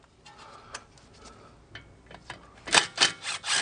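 Cordless ratchet with a 5 mm Allen bit backing out a bracket screw. A few light clicks come first, then from about three seconds in a rapid run of sharp strokes, about four or five a second.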